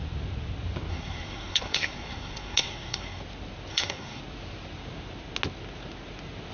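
About five sharp, irregularly spaced clicks or snaps over a faint low background.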